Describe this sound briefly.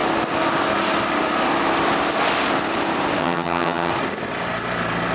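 Motorboat engine running steadily under way, with wind on the microphone and water rushing and splashing.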